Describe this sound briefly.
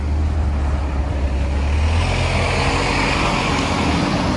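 Two cars passing along a wet street, each a low engine hum with tyre hiss that swells and fades. The first.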